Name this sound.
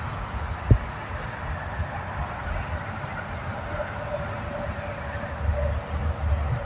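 cricket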